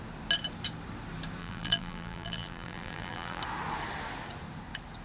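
Metal spoons and forks clinking against ceramic soup bowls: about half a dozen sharp, separate clinks.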